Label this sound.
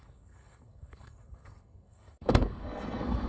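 footsteps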